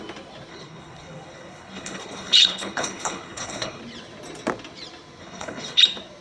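Budgerigars chirping: three short, sharp chirps, the first about two seconds in and two more near the end, with faint scratchy sounds between them.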